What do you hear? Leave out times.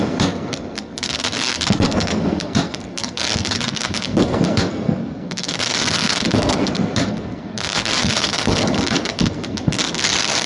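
Aerial fireworks going off.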